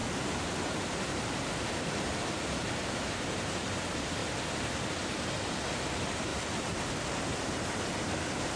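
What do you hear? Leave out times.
Waterfall crashing into its plunge pool: a steady, even rush of falling water.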